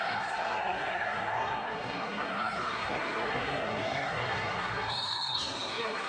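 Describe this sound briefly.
Gymnasium sound of a basketball game in progress: echoing crowd chatter and players' voices, with a basketball being dribbled on the hardwood.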